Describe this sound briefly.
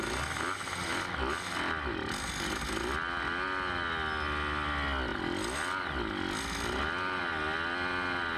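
Kreidler Van Veen 50cc racing motorcycle's small two-stroke engine, heard from onboard. It revs up and down as the bike pulls away.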